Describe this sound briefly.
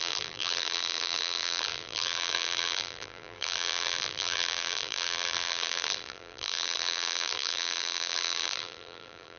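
Ryobi 14.4 V cordless drill's motor run in about a dozen short trigger pulls, each spinning up with a rising whine, with the direction switch just set to reverse.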